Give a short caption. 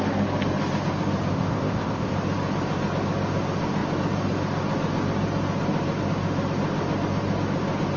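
Front-loading washing machine running with a steady mechanical hum, with a few sharp clicks.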